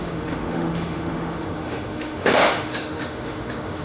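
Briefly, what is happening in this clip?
Close-miked eating sounds of a person chewing rotisserie chicken with kimchi and rice: wet mouth clicks and smacks scattered irregularly.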